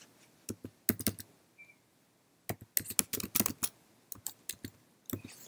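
Typing on a computer keyboard: quick, irregular runs of key clicks, with a pause of about a second near the middle.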